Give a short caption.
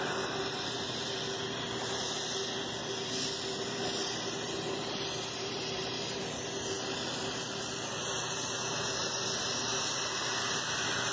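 Oxy-fuel machine cutting torch hissing steadily as its flame and cutting-oxygen jet burn through steel plate, with a faint steady hum underneath.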